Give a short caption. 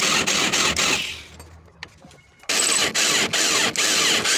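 Heavy corded electric drill with a large twist bit boring out bolt holes in a thick steel bracket on a truck chassis, the bit grinding through the metal.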